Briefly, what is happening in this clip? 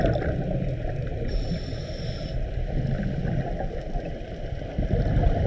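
Underwater scuba breathing through a regulator.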